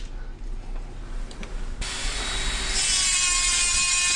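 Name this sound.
rotary tool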